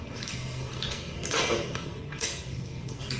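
Metal forks scraping and clinking against plates during eating, with a sharper click about one and a half seconds in and another shortly after, over a low steady hum.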